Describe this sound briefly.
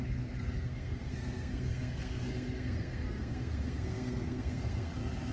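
Double-stack intermodal container train rolling past at close range: a steady, continuous rumble of its well cars' wheels on the rails.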